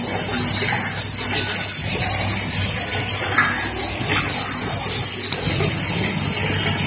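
Steady sound of running water.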